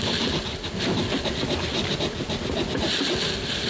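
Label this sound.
pencil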